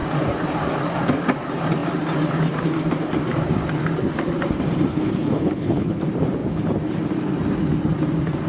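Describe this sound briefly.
Miniature railway train running steadily along its track.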